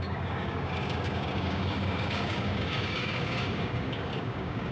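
Steady low mechanical hum and rumble, with a few light clicks of metal parts being handled about three to four seconds in.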